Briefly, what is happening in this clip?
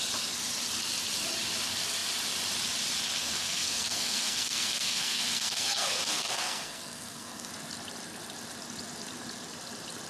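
Yeast donut dough deep-frying in hot oil in a pot.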